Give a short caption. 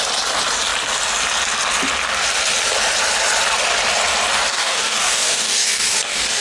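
Pork butt sizzling in hot oil in an Instant Pot's inner pot as it sears on the sauté setting, just after being flipped.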